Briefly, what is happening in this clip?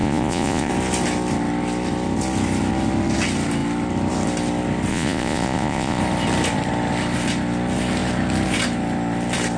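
Two-stroke backpack brush cutter running at high speed as it cuts grass, its engine pitch wavering up and down with the throttle and load, with frequent sharp clicks.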